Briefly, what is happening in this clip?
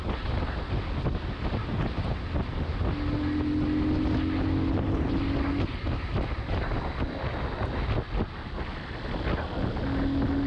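Wind buffeting a GoPro microphone on a moving motorcycle, with the engine running underneath. A short, steady low hum rises out of the noise a few times.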